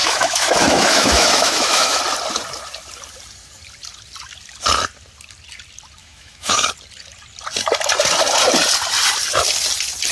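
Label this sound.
dog splashing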